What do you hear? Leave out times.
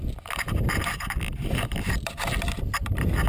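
36-inch Coker unicycle tyre rolling down a dry dirt and gravel trail, picked up by a camera on the unicycle's frame.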